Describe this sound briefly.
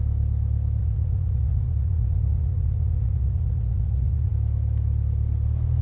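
Propeller plane's engine running steadily at low power.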